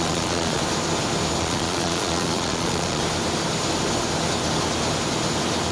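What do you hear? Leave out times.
Ship's main engine, an in-line multi-cylinder diesel, running steadily in its engine room: a loud, even machinery noise with a thin high whine running through it.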